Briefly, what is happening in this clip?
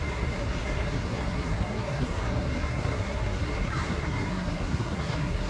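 Steady low rumble of city outdoor ambience.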